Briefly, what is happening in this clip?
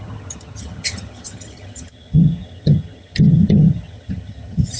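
Hands kneading and rolling a ball of sugar paste: faint scattered clicks and soft rubbing.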